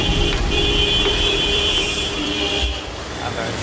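Busy city street traffic: a continuous rumble of vehicles with a high, steady tone, horn-like, that holds until about three seconds in and then stops.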